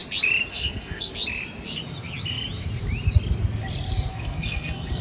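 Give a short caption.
Small birds chirping: many short, quick calls, several rising sharply in pitch, in an irregular run.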